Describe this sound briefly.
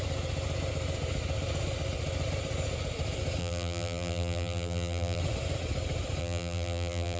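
Harley-Davidson Breakout's V-twin engine running with a deep, steady rumble as the bike is ridden, heard from on the bike.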